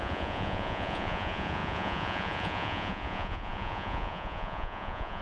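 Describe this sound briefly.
South African Class 19D 4-8-2 steam locomotive hauling a passenger train.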